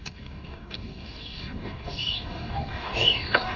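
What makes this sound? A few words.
fishing reel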